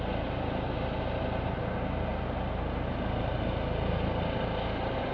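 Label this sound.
engine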